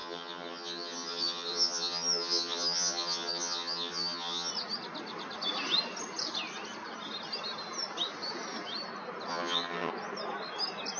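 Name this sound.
songbird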